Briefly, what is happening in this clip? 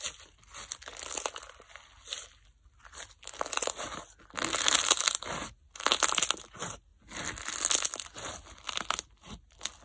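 Crunch slime packed with bingsu beads and microbeads being squeezed, pressed and stretched by hand, giving a sizzling, popping crackle in irregular bursts.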